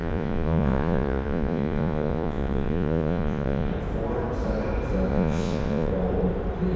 Praha hlavní nádraží (main station) - night ambience, behind trackbed
prague main station heard from a moderate distance. a train arrives and is then shut off for the night.
(SD702, BP4025)
Prague-Prague, Czech Republic, 3 October 2012